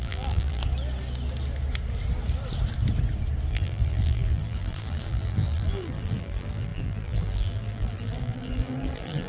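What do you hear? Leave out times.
Low wind rumble on the microphone.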